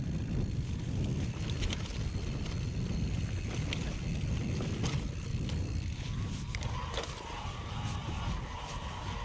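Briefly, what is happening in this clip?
Mountain bike riding down a rough grassy singletrack: a steady low rumble of tyres and wind buffeting the rider-mounted microphone, with frequent small knocks and rattles from the bike over bumps.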